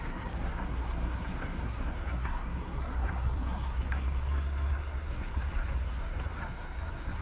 Schwanthalerstraße, 慕尼黑 Germany - walking in the Street
walking in the Street.traffic sound
Munich, Germany, May 2014